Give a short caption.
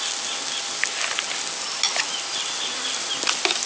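Chicken pieces sizzling on a wire grill over an open fire.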